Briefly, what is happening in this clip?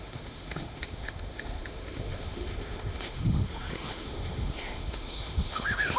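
Footsteps and light knocks on a metal playground ladder and structure as a child climbs, over a low rumble of handling or wind.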